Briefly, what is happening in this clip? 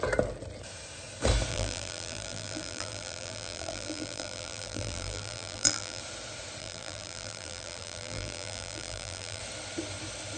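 Spiced masala frying and sizzling in a pressure cooker as a wooden spatula stirs and scrapes through it, with sharp knocks of the spatula against the pot now and then.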